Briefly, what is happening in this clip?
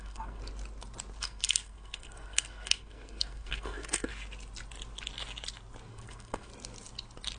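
Close-up eating sounds of whole cooked crayfish being pulled apart and eaten: shells cracking and crunching, with chewing and mouth noises, as many short sharp clicks and crackles.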